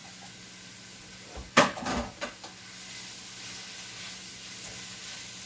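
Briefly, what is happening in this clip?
Sliced peppers sizzling steadily in hot olive oil in a stainless steel wok, just added to the preheated pan.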